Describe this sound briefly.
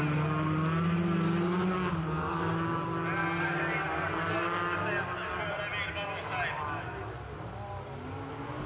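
Several bilcross race cars racing in a pack, their engines revving hard and shifting gear, the pitch repeatedly climbing and dropping.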